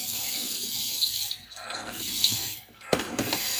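Handheld shower head spraying water over a wet rabbit in a bathtub: a steady hiss of running water that briefly drops away twice.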